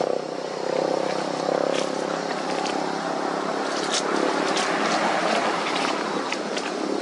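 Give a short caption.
A motor vehicle engine running steadily.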